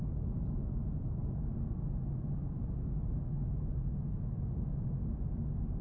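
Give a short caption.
Lexus RC F Track Edition's 5.0-litre naturally aspirated V8 heard from inside the cabin, revving up under acceleration.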